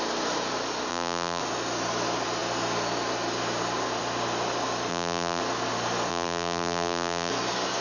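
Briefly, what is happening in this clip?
Wood-Mizer LT40 hydraulic bandsaw mill running, its engine and band blade cutting through a monkey puzzle log with a steady hiss.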